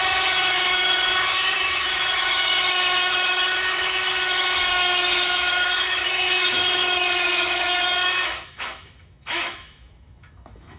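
Badlands electric winch on an engine hoist winding in its cable to lift a transfer case: a steady motor-and-gear whine that runs for about nine seconds under load, then stops, followed by two short jogs of the winch.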